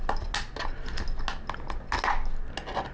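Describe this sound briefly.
Irregular plastic clicks and snaps as a flat-head screwdriver pries at the seam of a portable hard drive's plastic enclosure, its case cracking and clips letting go one at a time.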